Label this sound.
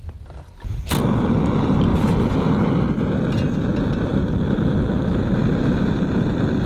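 camp stove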